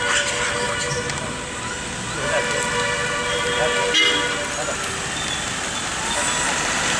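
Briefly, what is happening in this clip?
Road traffic passing close by.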